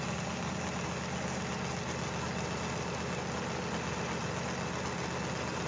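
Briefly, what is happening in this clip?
Supercharged engine of a sidewinder rear-engined dragster idling steadily and loud.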